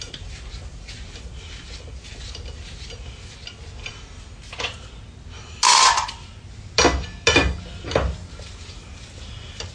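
A four-way lug wrench turning loosened lug nuts off a truck wheel with light metal ticking. About five and a half seconds in comes a loud ringing metal clank, then three lighter clanks of wrench and lug nuts.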